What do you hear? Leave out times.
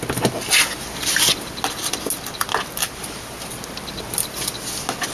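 Irregular small clicks and light rustles of hands handling paper craft materials: foam adhesive pop dots being peeled off their backing sheet and pressed onto a cardstock panel.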